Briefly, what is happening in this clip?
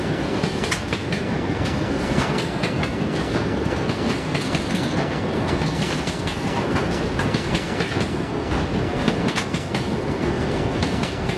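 Grain hopper wagons of a freight train rolling past at speed, their wheels clattering steadily over the rail joints.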